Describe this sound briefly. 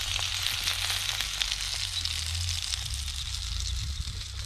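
Abalone (ormers) frying in a frying pan.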